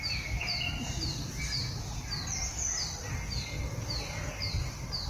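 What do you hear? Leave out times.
Forest birdsong.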